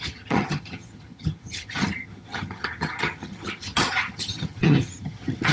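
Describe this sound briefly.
A puppy sniffing and breathing close by in irregular bursts.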